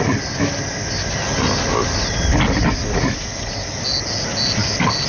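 Savanna ambience: a steady high chirring of insects with regular repeated chirps, over which savanna baboons give a few short low grunts, the loudest about two seconds in.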